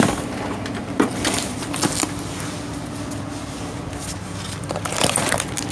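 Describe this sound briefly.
Plastic-wrapped parcels being handled: scattered crinkles of the plastic wrap and light knocks.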